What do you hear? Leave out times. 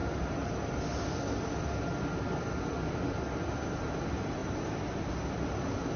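Rockwool sandwich panel production line running, its crawler-type double-belt press turning: a steady mechanical rumble with faint, steady high whines over it.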